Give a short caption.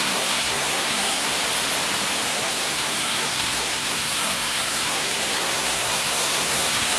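Steady rushing noise of river water flowing.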